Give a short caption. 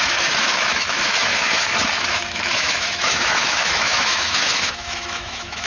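Aluminium foil crinkling and rustling as it is torn off the roll, folded and pressed by hand around a wrapped tray of ribs.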